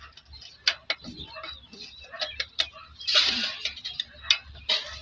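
Metal clicks and clinks of a spanner working a stiff, rusted nut on the blade mount of a hand-wheel fodder chaff cutter, with one short rasp a little past three seconds in.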